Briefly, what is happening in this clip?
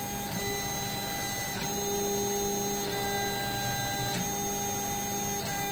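Stepper motors driving the belts of a CoreXY 3D printer's gantry through a simulated print.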